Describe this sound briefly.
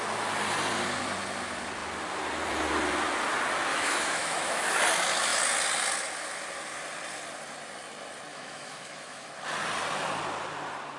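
Road traffic: buses, trucks and motorbikes passing, engine and tyre noise swelling and fading as each goes by.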